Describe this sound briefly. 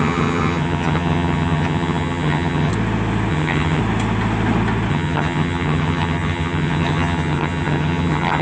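Diesel engines running steadily.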